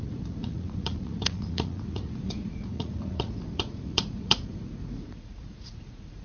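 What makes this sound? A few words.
stick on mesh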